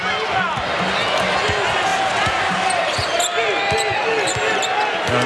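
A basketball dribbling on a hardwood court, with sneakers squeaking, over steady arena crowd noise.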